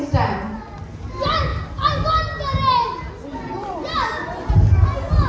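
Boys' voices shouting and calling out excitedly while they play a running game, with a few dull low thumps.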